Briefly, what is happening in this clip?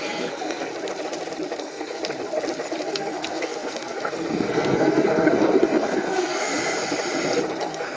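Scuba diver breathing underwater through a regulator.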